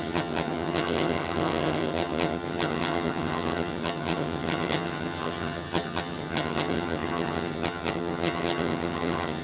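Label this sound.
train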